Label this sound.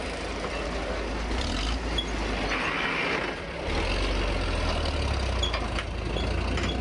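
truck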